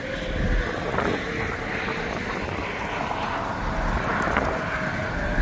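Steady wind blowing across the microphone.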